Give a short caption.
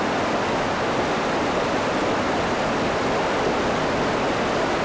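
Big Thompson River rapids, water rushing steadily over boulders.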